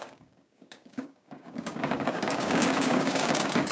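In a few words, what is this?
rubber ducks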